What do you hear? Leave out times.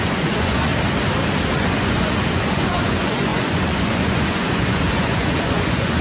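Steady rush of a fast-flowing river over rocks: an even, unbroken noise.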